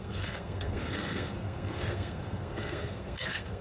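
A person slurping ramen noodles from chopsticks: a series of hissing slurps, about one a second, with sharper ones near the end.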